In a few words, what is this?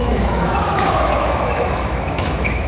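badminton racket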